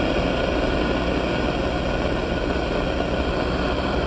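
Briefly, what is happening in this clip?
Radio receiver giving out static: a steady hiss with faint humming tones.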